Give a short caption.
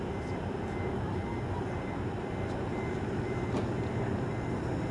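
Aircraft tug's engine running steadily under load as it tows a Boeing 777-300ER, a continuous low drone.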